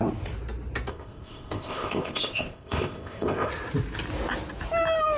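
Light clicks, scratches and rattles from a cat moving in a wire-doored plastic pet carrier, with one sharp click about two and a half seconds in. Near the end the cat meows once, a drawn-out cry that falls slightly in pitch.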